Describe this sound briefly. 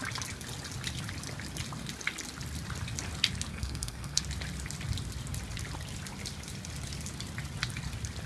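Rain dripping: scattered raindrops tap irregularly throughout, with a few louder single drips, over a low steady rumble.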